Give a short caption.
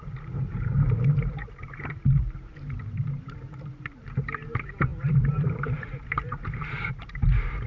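Canoe being paddled on a river: water swishing and gurgling around the paddle and hull in uneven pulses with each stroke, with several sharp knocks scattered through.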